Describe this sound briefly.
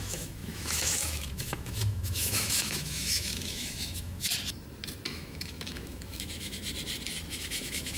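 Hand tools scraping and rubbing on wood, with scattered light knocks and clicks.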